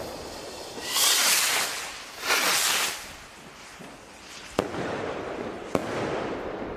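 Two Magnum Apollo Rockets firework rockets in flight and bursting: two loud hissing rushes about a second apart, then two sharp bangs about a second apart, each followed by a noisy tail.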